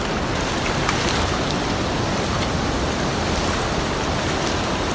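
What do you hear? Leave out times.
The upper Kern River running high, a steady rush of whitewater pouring over rapids and cascades.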